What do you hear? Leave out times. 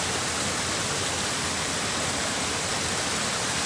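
Mountain stream rushing over boulders in small cascades: a steady, even rush of water.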